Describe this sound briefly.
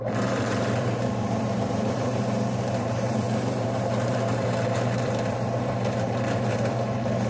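Benchtop drill press, set to 1630 RPM, running a buffing wheel steadily while a slingshot frame is held against the wheel for polishing.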